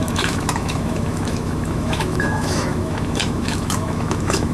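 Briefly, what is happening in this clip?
Two people eating rice and roast chicken: chewing and biting, with scattered sharp clicks and taps of a spoon and fork against the plates, over a steady low hum.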